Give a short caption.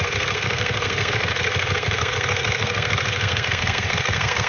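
Ducati 1198 superbike's 1198 cc L-twin engine idling steadily.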